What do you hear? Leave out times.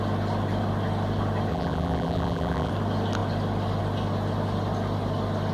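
Steady low hum of aquarium equipment running, a mains-driven pump.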